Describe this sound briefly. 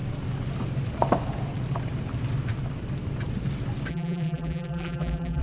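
A ship's engine running with a steady low drone under a noisy hiss.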